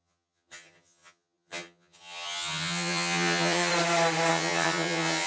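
A couple of knocks, then a corded electric sander starts up with a rising whine and runs steadily on fir planter boards before cutting off suddenly near the end.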